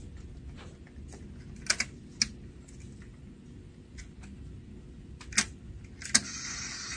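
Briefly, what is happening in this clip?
Scattered light clicks and taps from a Baxter Colleague infusion pump's keypad and front being pressed and handled, like typing.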